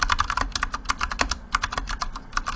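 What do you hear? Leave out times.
Continuous fast typing on a Drop ALT mechanical keyboard with tactile Cherry MX Brown switches in an aluminium case: a dense patter of key clacks.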